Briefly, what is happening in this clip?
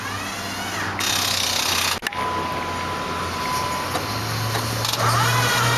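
Starter motor of a Jeep Grand Cherokee with a blown engine cranking it without the engine firing, on a battery that is running out of charge.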